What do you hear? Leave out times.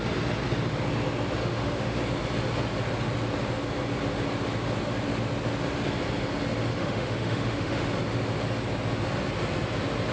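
Robin DR460 light aircraft's piston engine and propeller heard inside the cabin, a steady drone on approach to landing.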